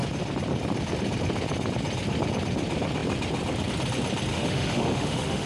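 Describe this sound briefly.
Wooden river boat's engine running steadily under way, a loud continuous drone with water and wind noise mixed in.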